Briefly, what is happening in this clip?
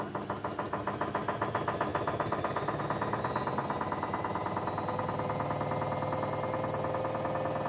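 Haier 7.5 kg front-loading washing machine doing the final spin of its wool cycle at the 800 rpm setting.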